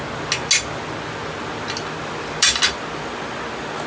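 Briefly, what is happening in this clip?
A few sharp metal clicks and clanks from the Hercules miter saw stand's extension support arm being handled and adjusted.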